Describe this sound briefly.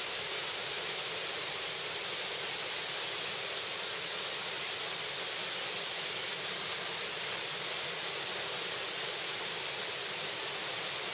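Large waterfall plunging into its pool at close range: a steady, loud rush of falling water, unchanging throughout.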